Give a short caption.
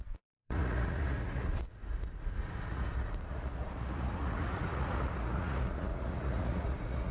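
Claas tractor engines running steadily under load while ploughing: an even low drone.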